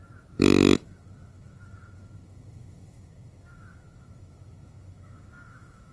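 One loud, short, harsh animal call about half a second in, with faint bird calls repeating in the background.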